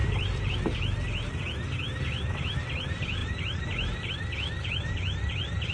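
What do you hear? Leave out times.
Komatsu bulldozer working.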